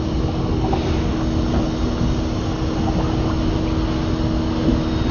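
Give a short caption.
A steady mechanical hum holding two low tones over a constant low rumble, with a few faint clicks.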